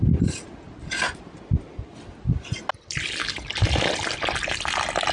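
A couple of soft thuds as a spade drops soil into a planting hole. Then, from about three seconds in, a stream of water pours and splashes steadily into a pool of muddy water in the basin around a newly planted sapling.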